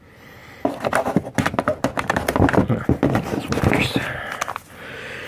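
Handling noise as cardboard-wrapped firework cakes are shifted and lifted out of a cardboard assortment box: after about a second of quiet, a quick run of knocks, clicks and rustles that settles into a soft rustle near the end.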